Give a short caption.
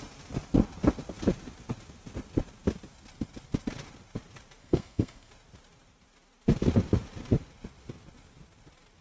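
Irregular soft low thumps and knocks.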